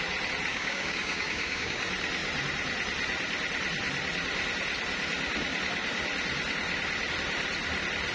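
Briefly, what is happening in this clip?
Band sawmill running and sawing through a teak log: a steady high whine over a constant machine noise.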